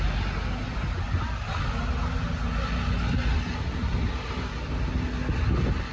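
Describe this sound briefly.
Steady low rumble of road vehicles.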